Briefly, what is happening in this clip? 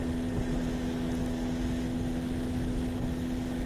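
Small Polini-tuned moped engine running at a steady cruising speed, a constant high-pitched drone with wind and road noise.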